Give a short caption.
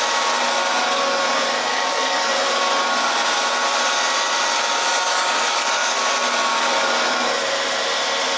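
1935 Hoover Junior 375 upright vacuum cleaner running on carpet as it is pushed about: a steady motor whine over a rushing of air. The level dips slightly a few times.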